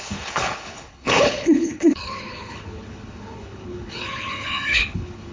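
Domestic cat meowing twice: a short wavering meow, then a longer one that rises in pitch. Before them come a few scuffs and knocks.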